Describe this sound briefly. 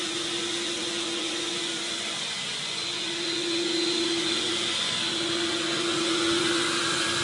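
Sirena System water-filtration vacuum cleaner running steadily: a constant motor whine over rushing air.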